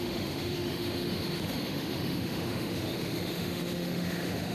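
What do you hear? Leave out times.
Street traffic ambience.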